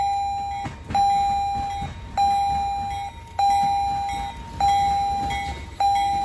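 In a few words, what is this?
crossing bell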